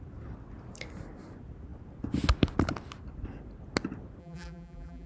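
A few faint clicks and small knocks over quiet room noise: a cluster between about one and a half and two and a half seconds in, then a single sharp click about three and a half seconds in.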